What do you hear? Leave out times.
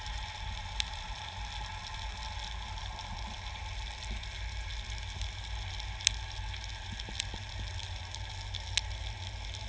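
Underwater ambience picked up by a camera on a spearfishing dive over a rocky seabed: a steady crackling hiss.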